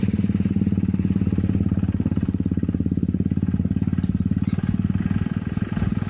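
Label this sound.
vehicle engine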